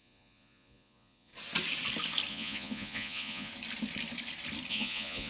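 Kitchen faucet running into a stainless steel sink: it comes on suddenly about one and a half seconds in as a steady rush of water and is shut off just at the end.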